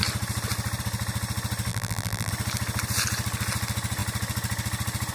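A small engine idling steadily, with a fast, even pulse.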